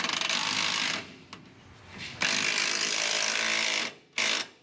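Power ratchet running in three bursts: a run of about a second, a longer run starting about two and a half seconds in, and a short blip near the end. It is tightening the lower mounting bolt of a new rear shock absorber on a pickup's axle.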